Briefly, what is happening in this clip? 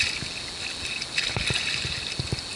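Hooked red drum splashing at the surface beside a kayak.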